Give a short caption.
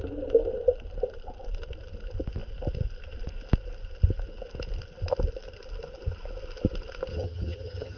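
Underwater sound from a camera held in the sea.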